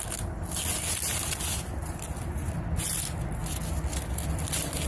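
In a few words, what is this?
forest litter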